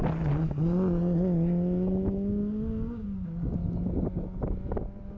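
Rally car accelerating hard past the spectator, its engine note climbing for a couple of seconds and then dropping away about three seconds in. Wind buffets the microphone throughout.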